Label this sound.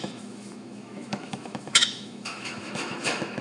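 conure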